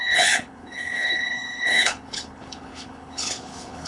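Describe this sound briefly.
A 1:18-scale RC crawler's small electric motor and drivetrain working at low throttle.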